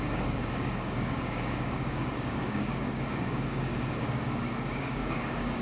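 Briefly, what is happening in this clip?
A Ford F600 truck and a John Deere 4430 tractor idling steadily together, both just cold-started; the tractor was started on ether and is running rich.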